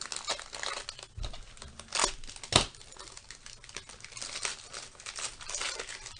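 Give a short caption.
A Bowman Draft jumbo pack's wrapper crinkling and tearing as it is ripped open by gloved hands.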